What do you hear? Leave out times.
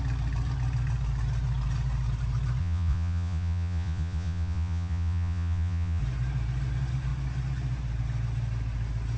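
A 1968 Chevrolet Camaro SS's 350 small-block V8 idling steadily, its sound mostly low.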